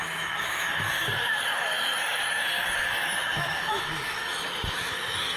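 Steady outdoor background hiss with faint, indistinct voices in the distance.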